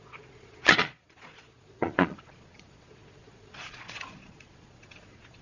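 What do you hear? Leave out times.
Close-up handling sounds from a whole roasted chicken on crinkled baking paper.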